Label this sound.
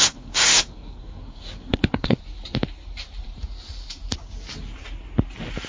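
spray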